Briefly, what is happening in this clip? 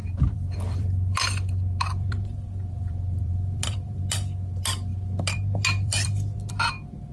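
A metal spoon clinking against a glass mixing bowl and a metal measuring cup as thick batter is scraped from one into the other.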